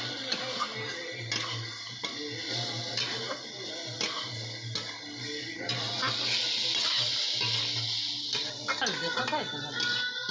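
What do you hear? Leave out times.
Chicken pieces and masala powder sizzling in a metal kadhai while a spatula stirs them, with frequent sharp knocks and scrapes of the spatula against the pan.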